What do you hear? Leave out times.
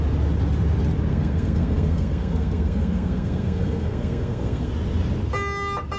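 A ferry under way: its engines give a steady low rumble, with rushing wind and wake water.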